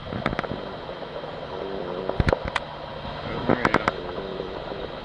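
Minivan driving slowly up a paved driveway: a steady low hum, with several sharp clicks and a few short pitched calls about two and four seconds in.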